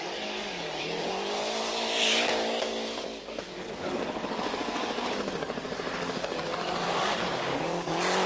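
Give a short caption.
Group A Lancia Delta rally cars' turbocharged 2.0-litre four-cylinder engines at full throttle on stage, the pitch climbing and dropping sharply with each gear change and lift, with a few sharp bursts of noise cutting through.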